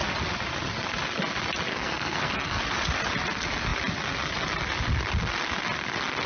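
Steady rain falling on wet pavement and grass, an even hiss scattered with sharp ticks of individual drops, with a couple of low rumbles near the end.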